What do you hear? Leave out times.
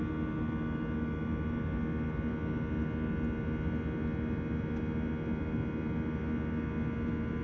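Airbus A320's turbofan engines at climb power, heard inside the cabin over the wing during the initial climb after takeoff: a loud, steady drone with several steady tones running through it.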